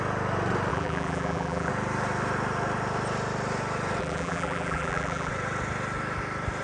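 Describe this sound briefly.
Riding lawn mower engine running steadily as the mower drives across a lawn.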